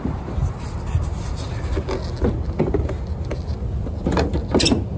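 Plastic knocks and scraping from a 2006 Chevrolet Impala's headlight housing and its surrounding trim as a hand works behind it to seat the assembly back in place. A few scattered knocks sound over a low rumble of handling noise, the loudest about a second before the end.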